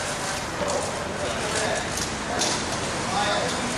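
Indistinct voices talking, over a steady low rumble.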